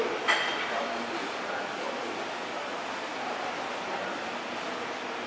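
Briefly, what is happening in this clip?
Indistinct background voices over a steady noisy hum.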